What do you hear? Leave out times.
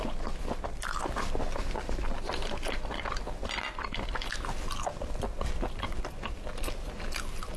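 Close-up eating of spicy sea snails: chewing, with many short, irregular clicks as the hard shells knock against each other and the plate while they are picked out and pried open with a toothpick.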